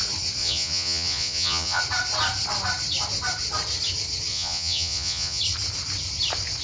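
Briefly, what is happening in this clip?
Phone microphone rubbing and scraping against clothing as it is carried along while walking.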